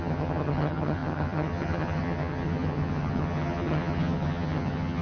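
Steady city street ambience: road traffic passing on a busy avenue, a continuous low rumble with no distinct events.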